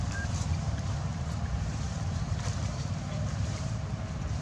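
Steady wind noise on the microphone: a low rumble with a hiss over it.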